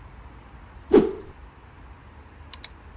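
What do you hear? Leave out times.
Tableware being handled during a meal.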